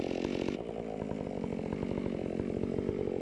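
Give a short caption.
Large chainsaw boring a plunge cut into a fir trunk to set the hinge wood.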